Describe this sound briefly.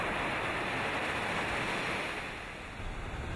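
Surf breaking and washing up a sandy beach.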